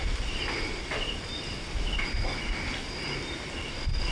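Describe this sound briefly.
Crickets chirping steadily in a quick repeating pattern.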